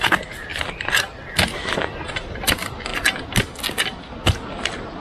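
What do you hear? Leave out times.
Folding entrenching tool's steel blade chopping down into hard earth to dig a hole.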